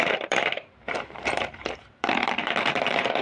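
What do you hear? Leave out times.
Slate pencils clattering and clinking against each other in a plastic bowl as a hand stirs through them.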